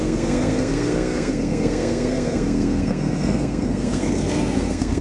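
Adventure motorcycle engine running under way on a dirt road, its revs rising and falling around a couple of seconds in, with steady wind and road noise.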